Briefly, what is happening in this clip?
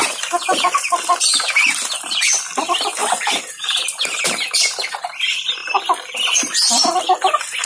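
A flock of chickens and Muscovy ducks feeding: chickens clucking among many quick pecking clicks at the feed.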